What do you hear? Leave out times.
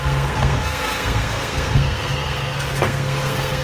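Roomba 620 robot vacuum running over rolled oats: a steady motor and brush hum with a higher whine that comes and goes, and now and then a sharp click.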